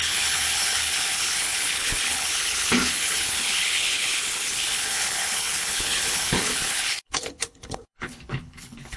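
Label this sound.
power drill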